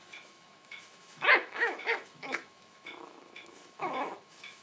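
A puppy giving short high-pitched yips: four quick ones about one and a half seconds in, then a longer one around four seconds.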